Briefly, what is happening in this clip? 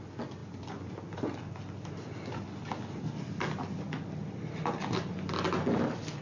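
Ragdoll kittens scrambling over an upholstered sofa: their claws scratch and catch on the fabric, with scattered soft thumps and rustles, over a faint, steady low hum.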